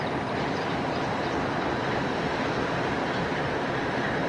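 Diesel locomotive running as it moves along the track with freight cars, a steady engine drone mixed with rail and wheel rumble.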